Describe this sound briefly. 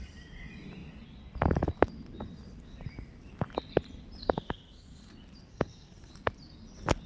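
Birds chirping and singing, with sharp knocks and clicks.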